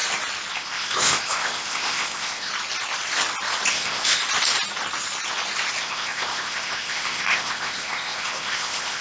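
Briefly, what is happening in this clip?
Low hiss with a few small, sharp clicks and taps scattered through it.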